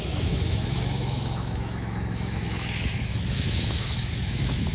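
ATV engine running steadily at low speed, with wind noise on the microphone.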